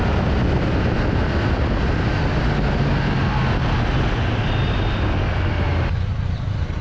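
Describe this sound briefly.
Kawasaki Z900 inline-four engine running under way, with wind rushing over the microphone.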